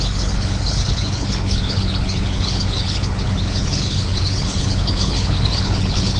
swallows at the trees near Malá chuchle